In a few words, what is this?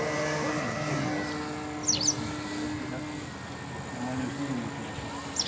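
model airplane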